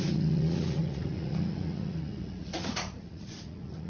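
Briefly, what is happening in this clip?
Plastic cabinet of a Sony Trinitron CRT TV being handled and turned around on a wooden bench.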